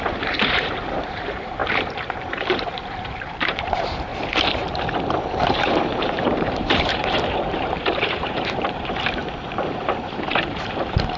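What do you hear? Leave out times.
Choppy lake water slapping and splashing against the hull of a small boat.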